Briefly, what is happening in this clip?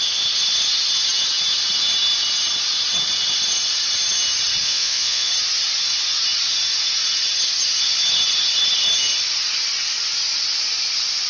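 Handheld power tool running steadily on a steel fire escape, a loud high hiss with a faint whine through it.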